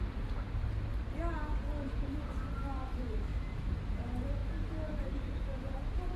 Löhrrondell, square, Koblenz, Deutschland - Löhrrondell 3
Binaural recording of the square. Third of several recordings to describe the square acoustically. More remote, people waiting, entering a shop, leaving, talking on the phone.